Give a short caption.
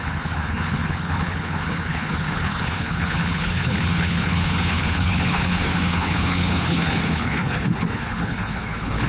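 Heavy diesel engines of a crawler bulldozer and dump trucks working, running steadily with the engine pitch rising and falling several times as they rev under load.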